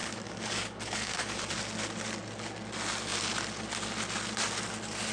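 Clear plastic bag crinkling and rustling in irregular bursts as hands work it off a radio receiver.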